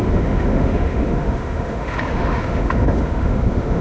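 Wind rumbling steadily on the microphone, with a faint steady hum underneath.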